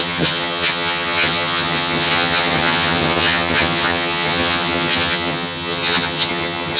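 A shallow brook running over stones: a steady wash of flowing water with scattered light ticks and splashes, cutting out abruptly for a moment near the end.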